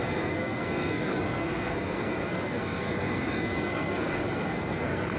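Steady low drone of a ship's engines, with a faint steady high whine above it and a light tap near the end.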